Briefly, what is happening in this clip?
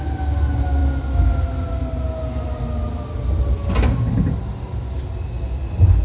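Old Seibu 2000 series electric train running, heard from inside the car: a steady rumble under a motor whine that holds one pitch.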